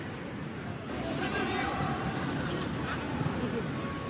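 Football stadium ambience picked up by the pitch-side microphones: a steady din of distant voices and shouts during open play.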